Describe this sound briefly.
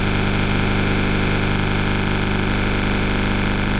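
Steady electrical hum and hiss with no programme sound: the soundless tape transfer's background noise.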